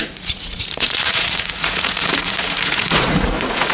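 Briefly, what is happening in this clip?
Flaky blocks of dyed gym chalk being crushed and crumbled by hand: dry, uneven crunching and crackling, with a few heavier dull thumps.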